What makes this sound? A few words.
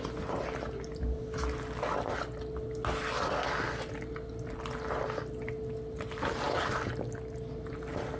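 stirring food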